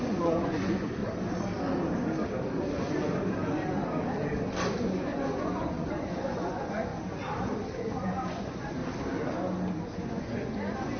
Rue de Lille
World listening day
Pedestrian street+restaurant at Lunch time